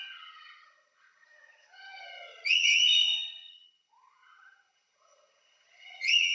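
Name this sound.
parrot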